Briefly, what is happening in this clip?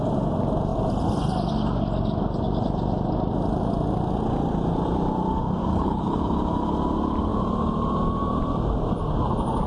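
Go-kart engine running hard, heard from the driver's seat, its pitch rising and falling as the kart speeds up and slows through corners, with other karts running close by.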